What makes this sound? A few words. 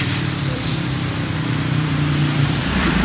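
vehicle engine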